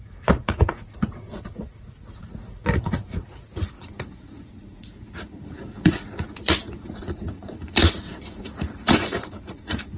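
Plastic retaining clips and body pins being pried out of the seat-back cover of a 2020 Chevrolet Bolt EV rear seat with a small caulking tool: scattered sharp clicks and snaps at irregular intervals, the two loudest about two-thirds of the way through.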